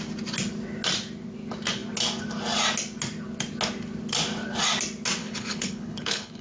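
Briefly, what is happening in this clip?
Wooden Yellowood fingerboard on white Winkler wheels being popped, flipped and landed on a stone countertop and a metal rail: irregular sharp clacks of the deck and wheels hitting the surface in quick clusters, with a few short scrapes. A steady low hum sits underneath.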